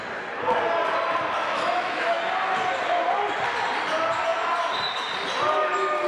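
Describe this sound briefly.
Live basketball game sound: a basketball bouncing on the gym floor amid many overlapping voices of players and spectators, echoing in a large hall.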